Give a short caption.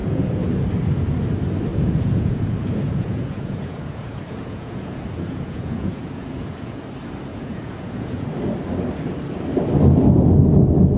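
Thunder rumbling in long rolls over steady rain.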